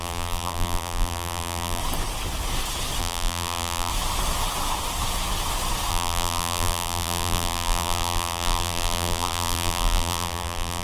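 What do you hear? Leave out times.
Car driving in the rain: a steady hiss of rain and wet road noise over a low rumble from the car.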